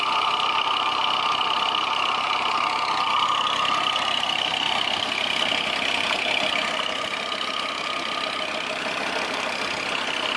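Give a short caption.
Double-flywheel diesel engine running steadily, driving a borewell pump through a flat belt and a right-angle gear head.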